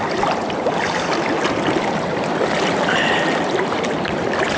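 River current flowing and gurgling close around a wading angler, with small splashes and trickles throughout.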